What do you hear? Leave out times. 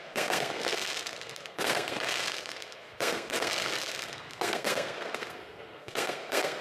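A fireworks display.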